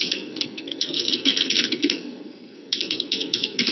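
Rapid keystrokes on a Mac laptop keyboard, in two quick flurries of clicks with a short lull near the middle.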